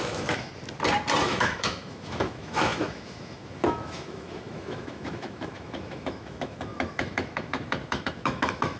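Kitchen handling sounds around a tilt-head stand mixer. A sharp click comes about three and a half seconds in as the mixer head is raised. Then, in the second half, a quickening run of light taps as an upturned plastic tub of self-raising flour is knocked over the steel bowl to shake the flour out.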